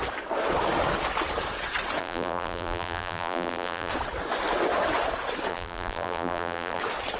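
Wind buffeting the microphone in gusts over open marsh, mixed with the rustle and splash of steps through wet sedge and bog water.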